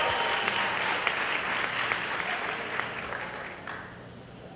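Audience applauding, the clapping dying away over about four seconds.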